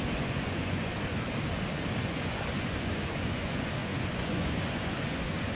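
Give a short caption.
The Iguazú Falls' many cascades pouring down, a steady, even rush of falling water.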